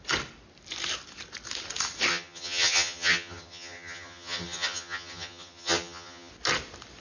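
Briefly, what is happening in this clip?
Hands squishing and kneading a large mass of mixed slime, giving a dense run of wet crackles and sticky clicks.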